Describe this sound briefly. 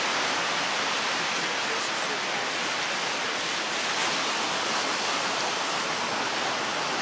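Pacific surf breaking and washing up the sand.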